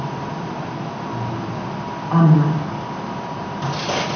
Kunsthaus, Graz, Austria - slide show in exhibition
two slide projectors at work in an exhibition, and the soundtrack of a video
(PCM D-50)